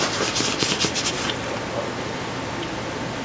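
Paper towel rubbed in quick short strokes over a paper tag, wiping wet ink off it, stopping about one and a half seconds in.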